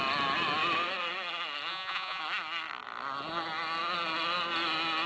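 RC racing catamaran's two-stroke engine with tuned exhaust pipe running at high revs as the boat speeds across the water, its pitch wavering continuously, dipping slightly in loudness about two and a half seconds in.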